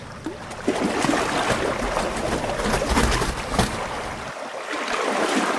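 Sea water splashing and churning: many short splashes over a steady wash. A low rumble under it drops away about four and a half seconds in.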